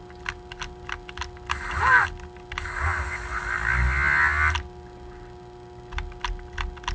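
Dremel rotary tool with a failing switch cutting in and out: a run of sharp clicks, a brief spin-up with a rising whine about two seconds in, then about two seconds of the sanding tool running on the wet armature commutator before it stops, and more clicks near the end.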